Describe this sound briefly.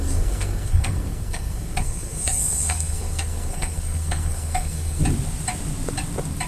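A ginger Munchkin tabby cat licking its fur.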